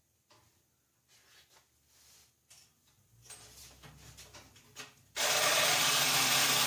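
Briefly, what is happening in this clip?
Handheld power cutting tool running steadily, cutting the truck's old exhaust loose.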